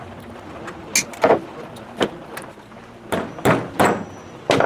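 Stainless steel wire being bent by hand around nails in a small wire-forming jig: a run of irregular sharp clicks and taps, heaviest and most frequent in the second half.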